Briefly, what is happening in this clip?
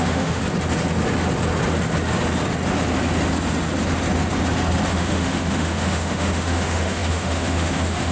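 Yanmar AW70V combine harvester running steadily while it harvests: its diesel engine and threshing machinery make a loud, even mechanical drone with a fast low throb.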